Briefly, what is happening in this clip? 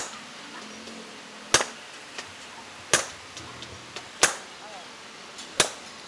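Sledgehammer blows on a handled chisel held against a steel leaf spring on the anvil, cutting the spring.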